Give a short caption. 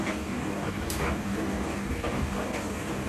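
Beef pulao sizzling and crackling softly in a pan on the stove, a steady patter of tiny pops with a few sharper ticks, over a low steady hum.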